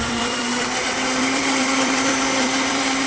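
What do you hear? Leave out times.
Countertop blender motor running at speed, mixing egg whites, coconut milk and protein powder into a crepe batter.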